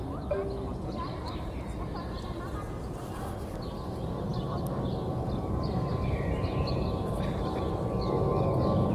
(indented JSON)
{
  "title": "Pestalozzistraße, Berlin, Germany - Quiet green square, reverberant atmosphere",
  "date": "2019-04-20 11:15:00",
  "description": "The square with trees, green and a playground is enclosed by high residential building giving a really pleasant all round reverberation to the sounds of children, birds and a loud passing plane.",
  "latitude": "52.57",
  "longitude": "13.41",
  "altitude": "43",
  "timezone": "Europe/Berlin"
}